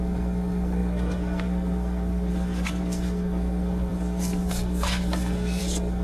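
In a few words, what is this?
electrical hum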